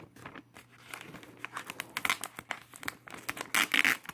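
Paper and plastic packaging of a vinyl record crinkling and rustling as it is handled, in irregular crackles with a louder burst about four seconds in.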